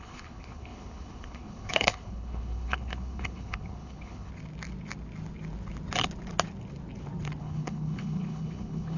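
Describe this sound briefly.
Prairie dog biting and chewing the green husk of a whole ear of corn: irregular crisp crunches and crackles as its teeth work the husk.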